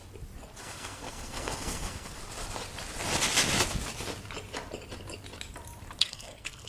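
Nose wiped and blown into a paper tissue, a rustling, breathy noise that swells to its loudest about three and a half seconds in. Mouth sounds of eating by hand come near the end.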